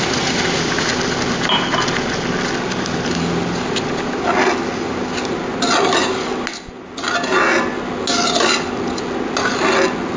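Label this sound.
stirring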